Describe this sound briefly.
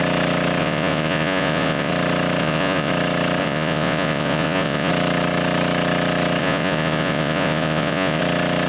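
Small engine-driven water pump running steadily at a constant speed.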